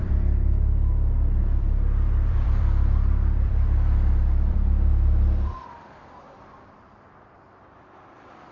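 A car engine running steadily, cutting off abruptly about five and a half seconds in and leaving only faint background sound.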